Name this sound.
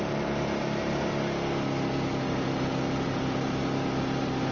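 engine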